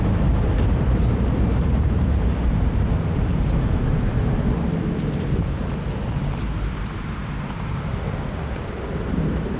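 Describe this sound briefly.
Outdoor urban ambience.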